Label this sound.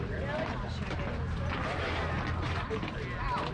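voices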